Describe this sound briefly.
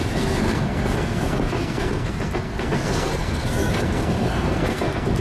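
Loaded coal hopper cars of a freight train rolling past close by: a steady rail rumble with rapid clicks and clacks as the wheels cross rail joints.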